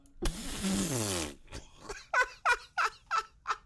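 A man laughing: a long breathy exhale with his voice sliding down in pitch, then a quick run of short, high-pitched laughs, about four a second.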